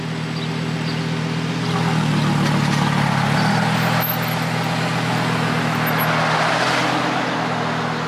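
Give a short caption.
Lamborghini Huracán's V10 idling steadily while other traffic swells past and fades several times.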